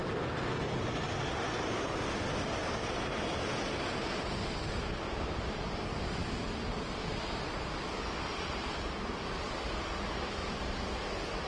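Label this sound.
jet engine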